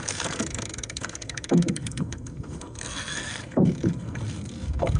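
Okuma Cavalla 5n overhead jigging reel being cranked under load against a hooked fish, its gears giving a fast, fine clicking. Two short, louder sounds with a falling pitch come about two seconds apart.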